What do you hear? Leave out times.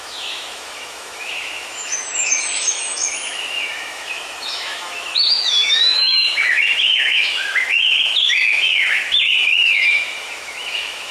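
Wild birds singing.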